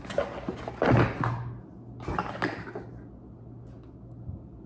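Handling noise as a perfume bottle and sample vial are taken out of their packaging: a loud thunk about a second in, a smaller knock at about two and a half seconds, then quiet room tone.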